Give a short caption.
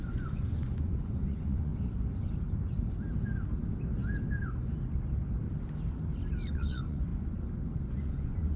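Outdoor waterside ambience.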